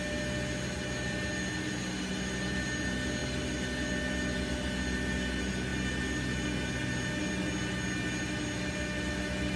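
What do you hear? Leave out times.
CNC pool cue lathe running and turning a wooden cue blank: a steady high whine from its cutter spindles, with several steady tones over an even cutting noise.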